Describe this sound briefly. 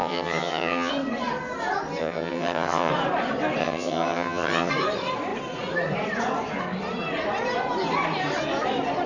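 Indistinct chatter of a crowd of visitors, adults and children, many voices overlapping at a steady level with no single speaker standing out, in a large indoor hall.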